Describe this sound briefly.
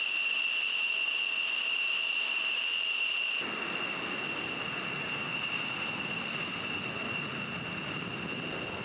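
Jet aircraft turbine whine: a steady high-pitched tone over a low engine rush.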